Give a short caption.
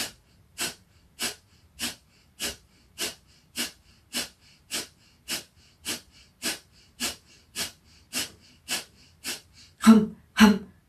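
Kapalabhati breathing.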